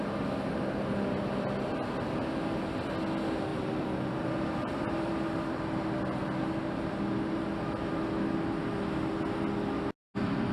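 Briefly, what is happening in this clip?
Claas 860 forage harvester and a tractor pulling a trailer alongside, engines running steadily under load while the harvester chops maize: a constant, loud mechanical drone.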